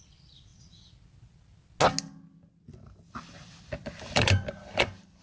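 A single sharp rifle shot with a brief ring about one and a half seconds in, followed in the last two seconds by a quick run of further sharp clicks and knocks.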